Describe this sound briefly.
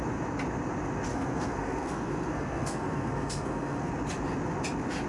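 Steady cabin noise of an Airbus A320neo in cruise, heard at a window seat beside its Pratt & Whitney geared turbofan: an even rush of airflow and engine noise with a steady low hum, and scattered faint ticks.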